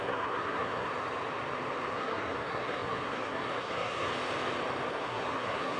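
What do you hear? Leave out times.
John Deere S680 combine harvesting corn: engine and threshing machinery running with a steady drone and a steady high whine, slowly getting a little louder.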